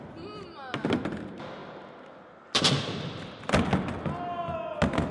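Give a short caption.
Skateboard slapping and clacking hard on concrete in a large echoing indoor skatepark: five sharp hits.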